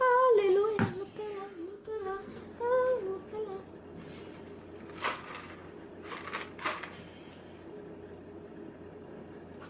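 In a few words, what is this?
child voice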